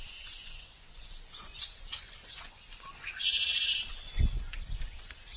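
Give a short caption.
Wild songbirds calling and singing around a backyard feeder.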